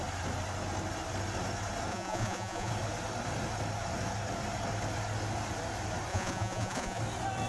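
New Holland 640 tractor's diesel engine driving a drum thresher as straw is fed in: a steady, even drone of engine and threshing drum with a constant low hum.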